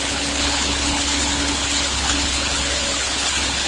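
Steady hiss of rain with the faint, steady drone of a distant diesel truck engine climbing a steep grade under heavy load.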